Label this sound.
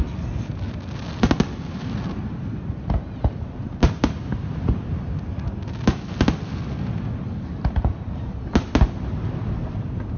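fireworks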